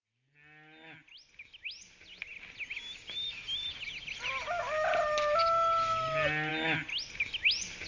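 Farmyard sounds: a cow moos about half a second in and again near the end, small birds chirp throughout, and a longer, stepped, pitched call in the middle is the loudest sound.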